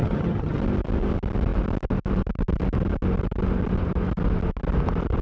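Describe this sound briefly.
Motorcycle engine running at road speed with wind rushing over the microphone.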